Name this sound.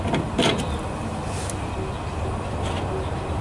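metal shims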